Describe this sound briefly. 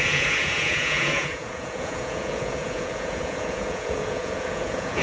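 Vapor hone blast nozzle hissing as it sprays a wet slurry of glass beads and compressed air onto a carburetor part.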